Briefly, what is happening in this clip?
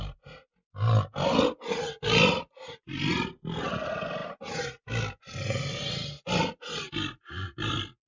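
Gorilla grunting: a quick run of short, deep guttural grunts and roars, broken by brief pauses a few times.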